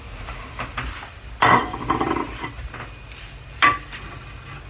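A plate set down on the kitchen worktop with a sharp clatter that rings on briefly, about one and a half seconds in, then a lighter clink of crockery near four seconds.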